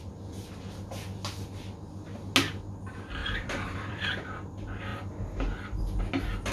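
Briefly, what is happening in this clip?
Metal spoon stirring chocolate pieces into cream for ganache in a bowl.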